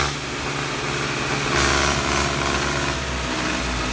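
Two diesel tractors, a New Holland 3630 and a John Deere 5050, running hard under load as they pull against each other on a tow chain in a tug-of-war. The engine sound dips just after the start and swells louder again about two seconds in.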